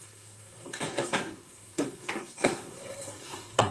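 A ladle scraping and knocking against a cooking pot as cooked rice is scooped out: a run of clanks and scrapes, the sharpest near the end.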